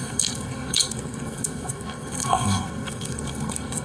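A person chewing a mouthful of raw beef close to the microphone, with about four short wet smacks and clicks from the mouth, the loudest about a second in and two and a half seconds in.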